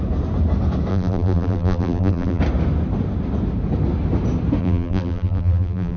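Canadian Pacific freight cars rolling past on the rails: a steady, heavy rumble of wheels on track, with a few sharp metallic clanks and clicks.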